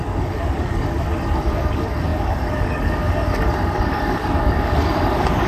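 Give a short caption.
Locomotives approaching and passing on rails, growing louder as they draw near.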